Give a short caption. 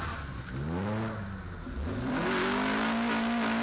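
Car engine revved hard during a burnout, the tires spinning in the smoke.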